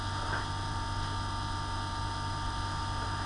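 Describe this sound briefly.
Steady low mains hum.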